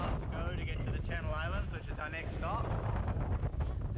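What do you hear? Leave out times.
Strong wind buffeting the camera microphone on a sailboat under way, a loud, steady low rumble with voices talking over it.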